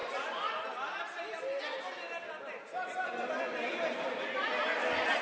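Many voices talking and calling out over one another in a large chamber: an uproar among members of parliament, with no single speaker holding the floor.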